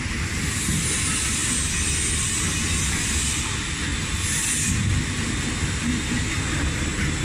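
Automatic stainless-steel grapefruit pulp separator running: a steady mechanical rumble with a hiss over it.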